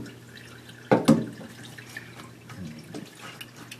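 Water splashing and dripping faintly as hands lightly rinse salt-rubbed bluegill pieces in a small stainless steel pot, washing off the salt and fishy smell. One louder knock about a second in.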